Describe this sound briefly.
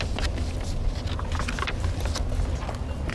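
Pages of a paperback picture book being handled and turned, with short paper rustles and crackles.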